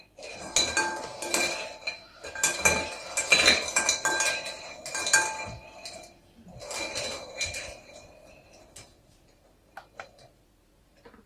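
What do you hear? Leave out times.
Draw balls being stirred in a clear glass bowl, clattering and clinking against the glass so that the bowl rings.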